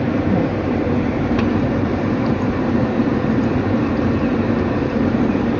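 Strips of beef and onion cooking in a pot on the stove: a steady sizzling hiss, with one faint click a little under one and a half seconds in.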